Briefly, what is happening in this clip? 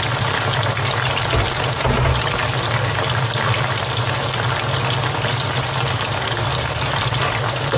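Beef slices deep-frying in a wok of hot oil: a steady bubbling sizzle. A slotted spatula stirring the pieces knocks against the pan now and then.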